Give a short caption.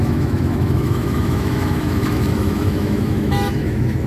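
Engines of vintage lorries and a pickup truck running as they drive slowly past one after another.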